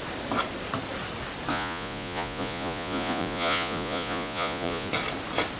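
Wire whisk stirring dry flour and cocoa powder in a stainless steel bowl, its wires tapping and scraping the metal in faint, irregular light clicks.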